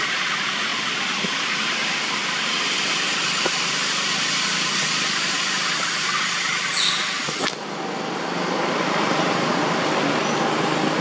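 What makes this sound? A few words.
outdoor ambience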